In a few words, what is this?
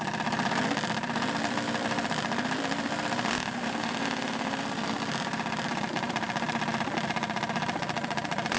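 mini bike engine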